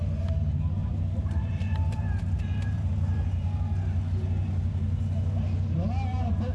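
A Pro Stock mud racing truck's engine idling loudly and steadily with a fast pulse as the truck sits and creeps at the starting line before a pass. Voices can be heard over it.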